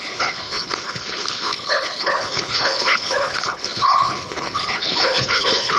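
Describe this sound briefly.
Belgian Malinois-type dog whining and yelping in short, excited calls while it jumps and tugs at a toy.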